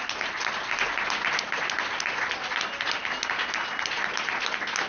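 Audience applauding: a dense patter of many hand claps, with a few near claps standing out sharply.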